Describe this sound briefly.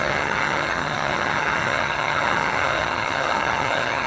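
Steady rushing noise of a handheld heat tool run over wet acrylic paint to pop surface bubbles.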